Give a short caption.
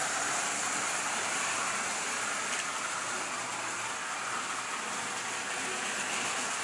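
Lionel electric model train running on its track: a steady noise of motor and wheels that swells and fades a few times as it passes.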